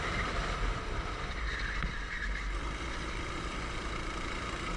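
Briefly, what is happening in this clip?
Racing kart engine running hard on track, its pitch repeatedly rising under acceleration and falling off for the corners, with wind rumble on the onboard microphone.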